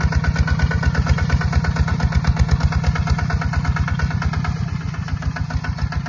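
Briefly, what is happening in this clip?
Single-cylinder diesel engine of a Kubota ZT155 two-wheel walking tractor running steadily under load while pulling a disc plow through dry soil.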